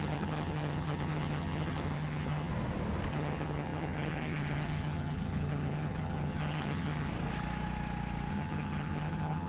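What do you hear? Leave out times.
Go-kart engine running at speed in onboard sound, its pitch rising and falling repeatedly as the kart accelerates and slows through corners, over a steady rush of noise.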